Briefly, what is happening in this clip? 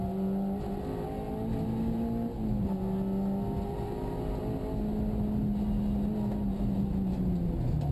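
Vauxhall Astra Mk2 1400 rally car's four-cylinder engine at full stage pace, heard from inside the cabin. Its pitch climbs through the gears with a drop at each change.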